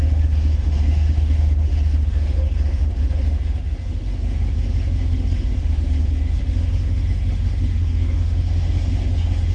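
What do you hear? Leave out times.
Classic Ford pickup's engine running steadily at idle.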